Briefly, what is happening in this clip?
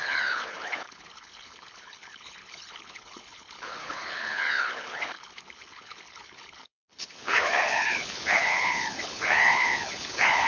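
Two short falling calls over water.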